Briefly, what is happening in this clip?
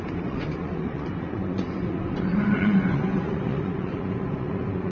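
Engine of a vehicle running steadily as it drives slowly over a broken, potholed road, with scattered knocks and rattles from the bumps.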